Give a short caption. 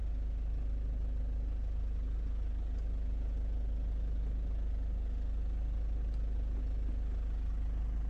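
Hyundai County minibus engine idling, heard from inside the cab as a steady low rumble.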